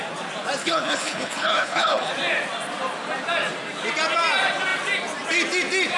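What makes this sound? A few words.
crowd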